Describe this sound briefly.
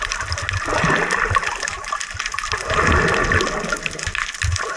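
Water recorded underwater by a camera in its housing.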